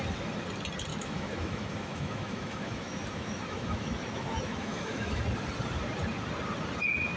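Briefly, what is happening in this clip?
Steady city street traffic noise, with light rustling as a riding jacket sleeve and gloves are adjusted.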